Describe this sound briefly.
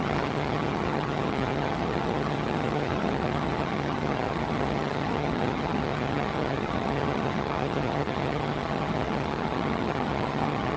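Steady, even rushing noise of an underground metro station, with nothing standing out and no change.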